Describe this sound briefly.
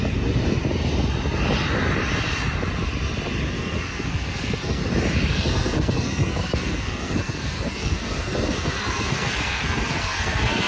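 Jet airliner engines running as the aircraft moves on the ground: first an Airbus A320 taxiing.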